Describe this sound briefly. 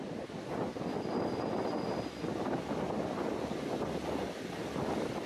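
Train running past on the rails: a loud, steady rushing noise with many irregular knocks, and wind buffeting the microphone.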